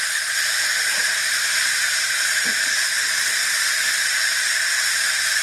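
Steady, loud hiss of steam escaping from a 7¼ inch gauge 0-6-0 live steam locomotive standing in steam.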